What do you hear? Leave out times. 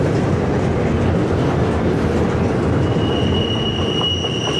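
Double-stack intermodal well cars of a freight train rolling past steadily, with continuous rumble and rattle of wheels on rail and joints.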